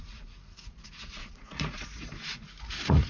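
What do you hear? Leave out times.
Handling noise from working a plastic bulb socket and its wiring by hand: scattered clicks and taps.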